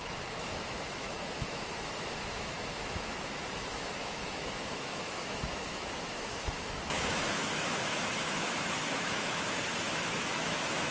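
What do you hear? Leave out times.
Rocky mountain river rapids rushing, a steady hiss of white water heard from high above the gorge.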